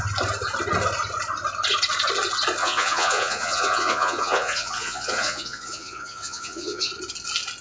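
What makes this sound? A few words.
garden hose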